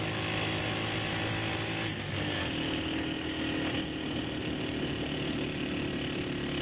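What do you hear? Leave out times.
Motorcycle engine running steadily under way, heard from on the bike.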